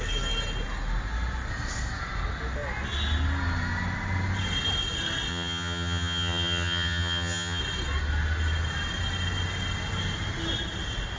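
Indistinct voices over a steady low rumble, with a thin, steady high-pitched tone that comes in about four and a half seconds in.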